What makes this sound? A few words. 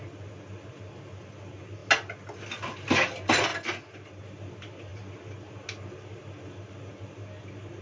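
dishes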